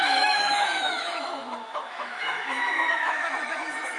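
Rooster crowing twice: a long crow at the start that falls in pitch as it ends, then a second long crow about two seconds later.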